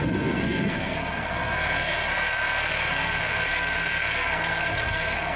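Crawler bulldozer working, its diesel engine running steadily with track and machinery noise as it pushes a heap of earth with its blade; a little louder from about one and a half seconds in.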